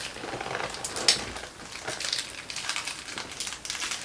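Rustling and handling noise of a person shifting and reaching around, with scattered small clicks and knocks and one sharper click about a second in.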